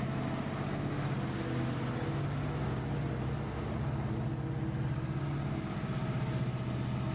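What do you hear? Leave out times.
Diesel-electric freight locomotive engine working hard under heavy load, hauling a loaded iron-ore train up a grade: a loud, steady, deep drone.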